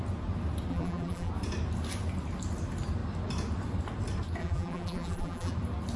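Sinigang broth being spooned and poured between bowls: soft drips and liquid sounds, with scattered light clinks of spoons against the bowls, over a steady low hum.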